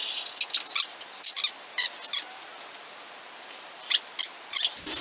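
Utility (razor) knife blade slicing through carpet fabric along a steel straightedge: a run of short scratchy cuts, pausing briefly midway and picking up again near the end.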